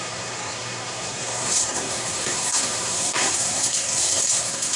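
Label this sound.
frying garlic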